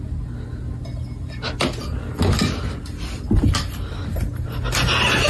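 A cat moving about on a wooden dresser: several knocks and thumps over a steady low hum.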